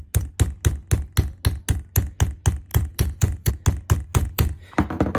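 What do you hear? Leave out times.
Small hammer tapping a metal strap clip shut onto a canvas keychain strap, driving its teeth into the fabric: one blow.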